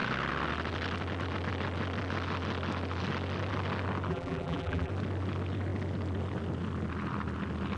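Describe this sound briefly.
Propeller engines of a Messerschmitt Bf 110 running as the aircraft taxis past, a loud, continuous drone.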